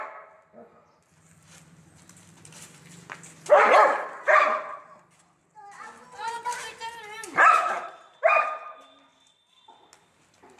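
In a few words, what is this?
dog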